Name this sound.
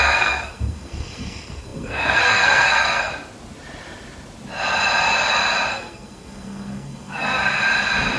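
breathing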